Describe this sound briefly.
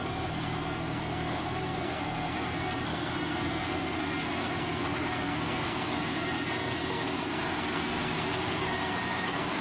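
Diesel engine of a Kubota DC-70 rice combine harvester running steadily under way.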